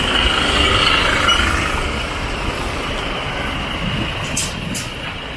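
Road traffic passing: a low rumble with a hiss in the first second or two, fading away, and two short ticks near the end.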